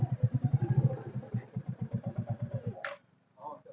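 Royal Enfield Bullet single-cylinder engine running at low revs with an even thump, about eight beats a second, fading and stopping about three seconds in as the bike is shut off. A sharp click follows.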